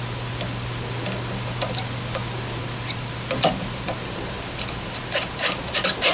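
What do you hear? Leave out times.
Small metal tools clicking against the wire terminals of a food mixer's switch during soldering work: scattered faint ticks.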